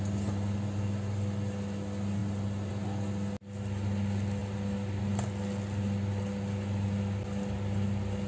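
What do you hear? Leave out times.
A steady low hum that runs on unchanged through the shots.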